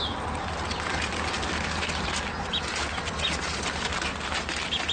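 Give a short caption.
A brood of Muscovy ducklings peeping: many short, high chirps overlapping throughout, with scattered soft clicks and rustles, over a low steady hum.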